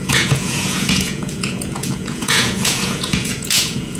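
Kitchen knife slicing a raw potato on a ceramic plate, a few sharp clicks of the blade, the loudest a little past halfway.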